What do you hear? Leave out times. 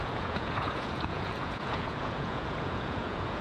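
River water rushing over rocks close to the microphone, steady, with a few light splashes and ticks as a trout is netted at the water's edge.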